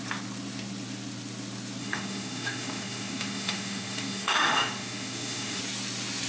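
Chopped onions frying in oil in a pan: a steady sizzle with a few light taps of the stirring spoon. About four and a half seconds in comes a loud, short metallic clatter with a brief ring, and the sizzle grows a little stronger after it.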